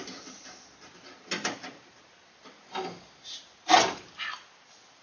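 Hand tools and small hardware being handled during work on a car door's lock mechanism: about six separate short clicks and knocks, the loudest about three and a half seconds in.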